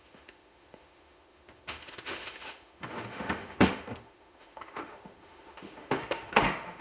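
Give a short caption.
Vegetables being handled and set into a clear plastic fridge drawer and organizer bin: rustling and hollow plastic knocks in several bursts.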